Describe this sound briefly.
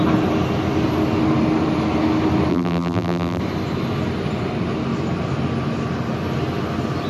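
Steady mechanical rumble of engines.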